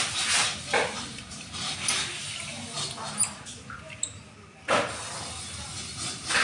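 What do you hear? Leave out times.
Plastic transforming helicopter-robot toy being handled and folded: rustling and rubbing of plastic parts in the hands, broken by a few sharp clicks as parts snap or swing into place.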